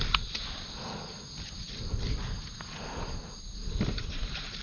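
Insects buzzing steadily at a high pitch in dry woodland. Close-by rustling and a few sharp clicks, the sharpest about a third of a second in, sound over the insects as leaf litter and soil are handled.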